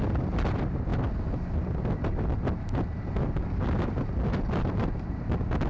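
Wind buffeting the microphone on the open stern deck of a car ferry under way, loud and gusty, over a constant low rumble from the ship and its churning wake.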